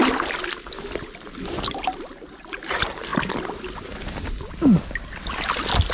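Creek water splashing and sloshing close by, with rustling and knocking of clothes and fishing gear as the angler reaches the rod under a log with a fish on. A dull thump about six seconds in.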